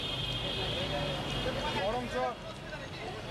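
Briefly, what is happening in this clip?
Busy street noise with horns sounding in long steady blasts and people's voices, over the sizzle of fritters deep-frying in a kadai of hot oil.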